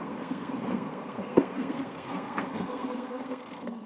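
A small engine idling steadily, with a couple of brief knocks.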